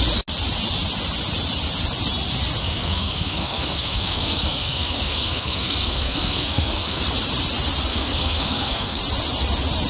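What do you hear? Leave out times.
Steady rain falling, a constant hiss.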